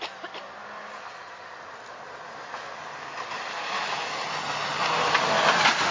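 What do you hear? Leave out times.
Subaru Impreza rally car approaching fast on a gravel stage and passing close by: the engine gets louder.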